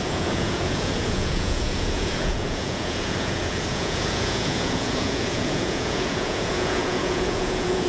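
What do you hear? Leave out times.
Steady jet aircraft noise across an airport apron: a broad rumble with a constant whining tone over it.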